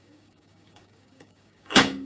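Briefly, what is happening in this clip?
Metal tools and parts clicking and clinking against an MBK Spirit scooter engine's casing during bench work on the kick-start side.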